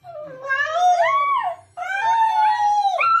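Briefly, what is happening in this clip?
A woman and a small dog howling together: long, wavering howls that slide up and down in pitch, one held note running into the next.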